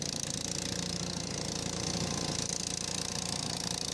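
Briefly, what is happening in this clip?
The 10–12 hp engine of an International Harvester Cub Cadet garden tractor running steadily at idle, with no revving or change in pitch.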